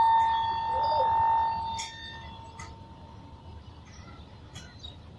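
Train horn sounding one steady high note that stops about two seconds in, followed by a few faint clicks.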